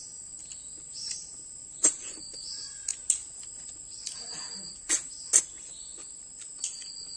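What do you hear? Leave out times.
Close-miked eating of small snails with rice by hand: irregular sharp sucks, smacks and clicks as the snails are sucked from their shells and chewed. Behind them a cricket-like insect keeps up a steady high trill.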